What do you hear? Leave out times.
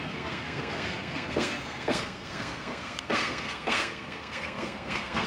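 Container freight train rolling past close by.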